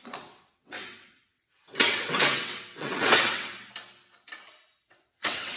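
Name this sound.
socket wrench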